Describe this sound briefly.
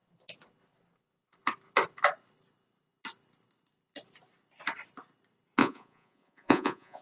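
Kitchen scissors cutting through a baked pizza's crust.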